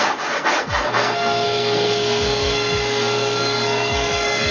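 Handsaw cutting through a maple board in quick strokes, about four a second. About a second in, this gives way to the steady hum of a table saw running.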